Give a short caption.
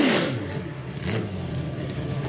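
Naturally aspirated mini rod pulling tractor's engine running at a high, steady wide-open-throttle rev as it drags the weight-transfer sled.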